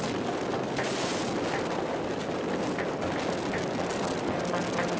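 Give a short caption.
Wind and road noise of a car driving at speed: a loud, even rush.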